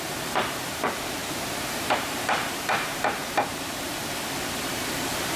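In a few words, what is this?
hammering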